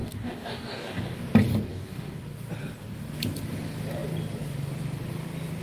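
Knocks as a car engine's valve cover is handled and set down on a corrugated metal sheet, the loudest about one and a half seconds in. A steady low hum runs beneath from about halfway.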